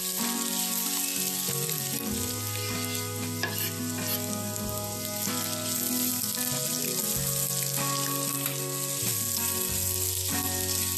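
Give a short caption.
Sliced carrots, mushrooms, onion and chopped garlic sizzling in hot oil in a frying pan while a spatula stirs them.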